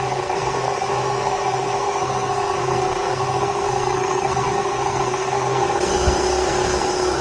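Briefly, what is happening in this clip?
KitchenAid Artisan stand mixer's motor running with its wire whip mixing flour into cake batter.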